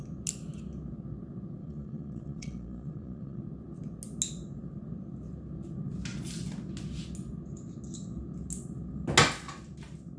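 Sharp metal clicks and clinks of pliers gripping and tearing the nickel strip tabs off 18650 battery cells, a few separate snaps spread out, with a louder clatter about eight and a half seconds in, over a steady low hum.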